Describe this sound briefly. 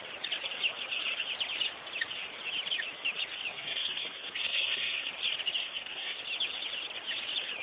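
A dense chorus of many birds chirping and calling at once, with short overlapping chirps and quick falling notes and no break.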